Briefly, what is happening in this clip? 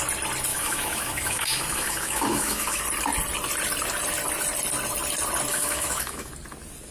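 Water trickling steadily from a toy kitchen faucet into its small plastic sink, with a few sharp clicks and knocks from plastic toy fruit pieces being handled.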